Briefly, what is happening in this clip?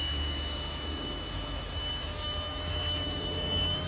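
64 mm electric ducted fan of a foam-board RC jet in flight, giving a steady high-pitched whine.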